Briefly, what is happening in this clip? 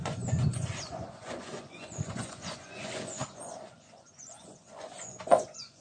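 Small birds chirping in short repeated calls over the rustle of dry straw fodder being gathered and scattered light knocks.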